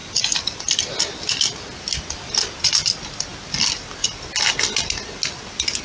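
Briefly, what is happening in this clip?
Parts of a Beyblade Burst top (Kreis Satan 2 Glaive Loop) clicking and scraping as they are fitted together by hand: a string of faint, irregular sharp clicks.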